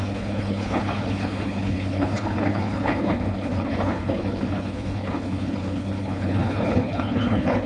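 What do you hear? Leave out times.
Heavy diesel machinery running steadily as a crawler crane works a riprap rock bucket, with a Cat excavator alongside.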